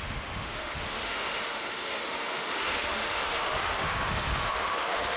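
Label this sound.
jet airliner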